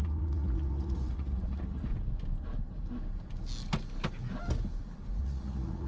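Vehicle cabin road noise while driving on a rough dirt road: a steady low rumble, with a few sharp knocks and rattles about halfway through.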